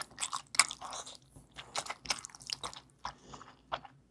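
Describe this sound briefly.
Close-miked eating by hand: chewing with dense, irregular mouth clicks and smacks, along with fingers squishing through biryani rice and curry.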